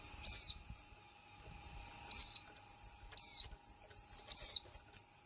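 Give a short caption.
Female white-eye (khuyên mái) giving her 'kick' call over and over.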